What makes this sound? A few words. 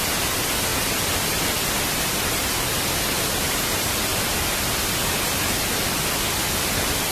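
static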